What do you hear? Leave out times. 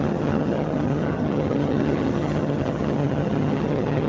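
EMD diesel freight locomotive approaching with its engine rumbling.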